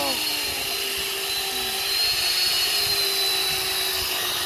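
Chainsaw running steadily at high speed, with a high whine that wavers slightly in pitch.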